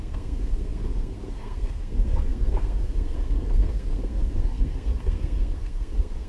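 Wind buffeting the microphone as a steady low rumble, with water lapping against a kayak's plastic hull.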